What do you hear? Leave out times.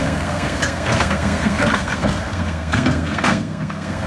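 Caterpillar 246B tracked skid-steer loader's diesel engine running steadily while it moves over dirt, with several sharp clanks and scrapes from the tracks and the lowered bucket.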